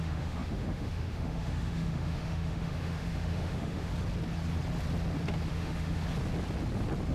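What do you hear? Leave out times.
A sportfishing boat's engines running steadily under way, a constant low drone, with the rush of wind and the wash of the wake.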